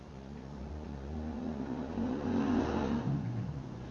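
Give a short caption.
A vehicle engine passing by off-camera.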